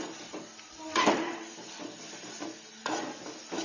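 Sliced mushrooms frying in oil in a metal pan, sizzling, as a spatula stirs them in with turmeric. There are a few louder scrapes of the spatula against the pan, about a second in and again near the end.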